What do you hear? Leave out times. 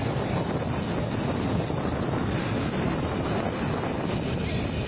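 Wind buffeting the microphone of a phone held out from a moving motorbike, over the steady running of the small motorbike's engine and tyre noise.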